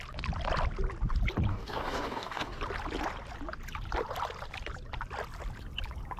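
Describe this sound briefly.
Double-bladed kayak paddle dipping and pulling through calm water, with irregular splashes and trickling from the blades.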